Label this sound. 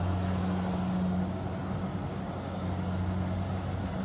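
engine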